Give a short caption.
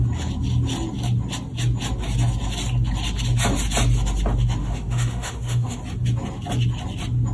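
Watercolour brush scrubbing and dabbing on rough watercolour paper and working paint in the palette: a run of short, faint, dry scratchy strokes.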